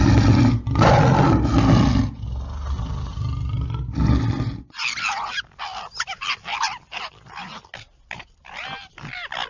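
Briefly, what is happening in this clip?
A run of different animal calls.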